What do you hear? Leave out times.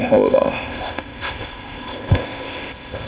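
Kitchen handling sounds: scattered knocks, clicks and rubbing as things are picked up and set down.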